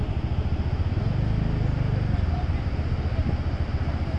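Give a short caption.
Steady outdoor background noise: a low rumble under an even hiss, with faint voices in the distance.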